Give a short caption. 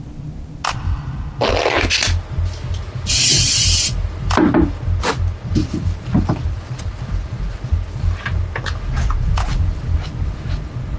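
Cleaning with an aerosol disinfectant and tissues: several short hisses of spray, rubbing and wiping, and clicks and clunks of things handled on a wooden desk and a door handle, over a low steady hum.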